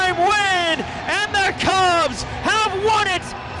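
Only speech: a hockey play-by-play commentator calling an overtime goal in an excited, raised voice.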